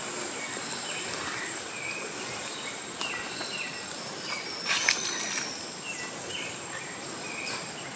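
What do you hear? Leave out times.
Tropical rainforest ambience: a steady high-pitched insect drone runs underneath many short bird chirps and calls.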